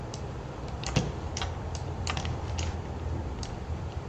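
Sparse, irregular clicks of computer input, about eight in four seconds, over a faint steady low hum.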